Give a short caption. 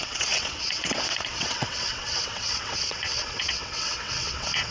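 Insects chirping.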